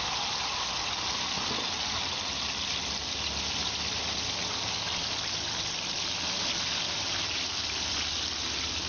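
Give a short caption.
Chicken pieces frying in hot oil in a wok, a loud, steady sizzle, with a low steady hum underneath.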